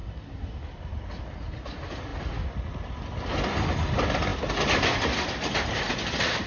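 A van towing an empty flatbed trailer drives over the rails of the level crossing close by. The engine runs low throughout, and from about halfway in the tyres and the trailer rattle and knock over the crossing, loudest for a few seconds before easing off near the end.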